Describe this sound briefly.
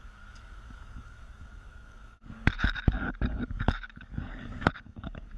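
Car driving over a rough dirt track: a steady low engine and road rumble.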